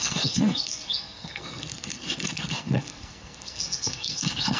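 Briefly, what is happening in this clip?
Knife chopping chicken liver and gizzards on a wooden cutting board: irregular sharp knocks, some in quick runs.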